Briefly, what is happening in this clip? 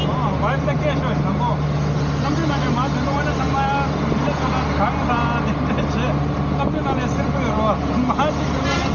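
Auto-rickshaw engine running steadily under way, a low drone with road and traffic noise, heard from inside the open cab.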